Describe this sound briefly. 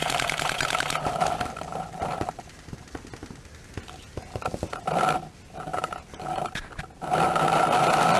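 Paintball markers firing in several spells of rapid shots.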